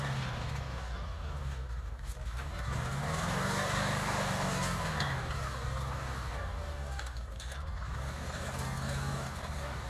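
Logging truck's diesel engine running, revving up and back down about three seconds in, and again more briefly near the end.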